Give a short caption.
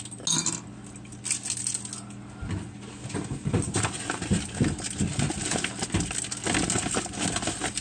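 Jolly Rancher hard candies being unwrapped by hand: plastic wrappers crinkling.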